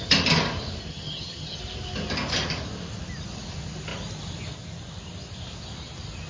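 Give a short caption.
Roadside ambience.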